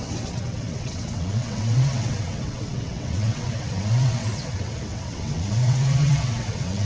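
A motor vehicle engine, its pitch rising and falling several times as it revs, over a steady high hiss.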